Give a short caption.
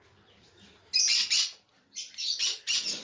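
Green-cheeked conures (yellow-sided and pineapple mutations) squawking: loud, harsh, high calls in quick series.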